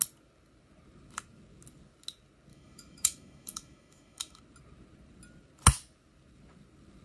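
A small knife bypass tool probing inside a Master 178D combination code-wheel padlock, feeling for the shackle latch. It makes scattered, irregular sharp clicks, about a dozen, the loudest about five and a half seconds in.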